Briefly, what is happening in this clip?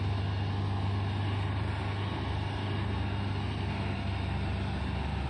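Heavy truck's diesel engine running steadily with road noise, a low even hum.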